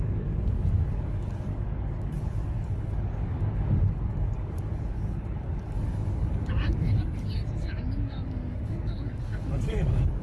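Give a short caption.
Low, steady road and engine rumble inside a moving car's cabin.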